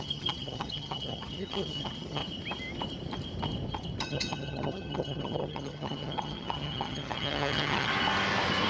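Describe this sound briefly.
A carriage horse's hooves clip-clopping on asphalt at a steady walking pace as it pulls a horse-drawn carriage, over a steady high-pitched tone.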